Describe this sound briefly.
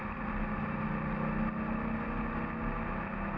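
Lamborghini Gallardo LP 570-4 Superleggera's V10 engine driving on the road.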